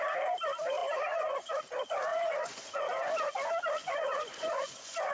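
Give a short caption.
A pack of beagles baying and yelping in a continuous, overlapping chorus as they run a rabbit's trail.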